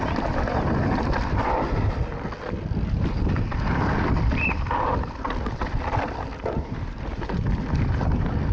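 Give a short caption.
Mountain bike descending a dirt and gravel trail at speed: wind buffeting the microphone, the tyres rumbling over the ground and the bike rattling, with several sharp knocks from bumps.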